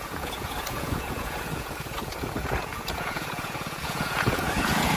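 Wind noise on the microphone, with a motorcycle engine growing louder near the end as it approaches.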